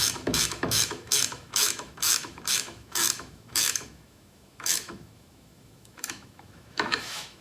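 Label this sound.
screwdriver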